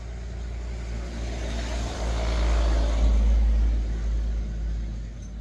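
A motor vehicle passing close by, its engine and road noise swelling to a peak about three seconds in and then fading.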